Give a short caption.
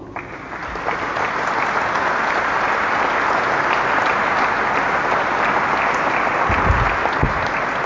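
Audience applauding steadily as a continuous patter of many hands clapping.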